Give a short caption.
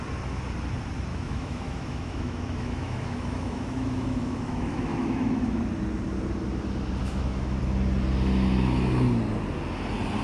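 Road traffic: cars running along a nearby road, growing louder as the road comes closer.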